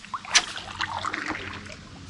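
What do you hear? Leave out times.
Canoe sounds: scattered knocks and splashes of paddle and gear against the hull and water.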